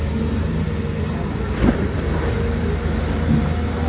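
Case CX220 excavator's diesel engine running steadily under hydraulic load as the machine swings and lowers its boom and bucket. A brief louder sound rises over the drone about two seconds in.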